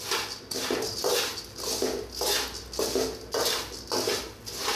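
Metal spoon stirring dry puffed rice in a large metal pan: a rhythm of scraping strokes about twice a second, each with a rustle of the puffed rice.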